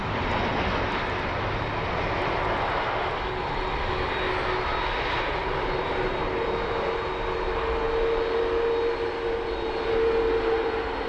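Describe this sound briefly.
Engine noise from an Airbus A330-900 (A330neo) airliner's turbofans as it touches down and rolls out on the runway. There are a few steady humming tones within the engine noise.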